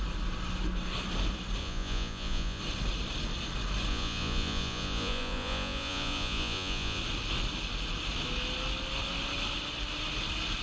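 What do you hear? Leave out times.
Wind rushing over the camera's microphone at highway speed on a Honda CBR1000RR, with the sportbike's inline-four engine faintly heard rising in pitch several times.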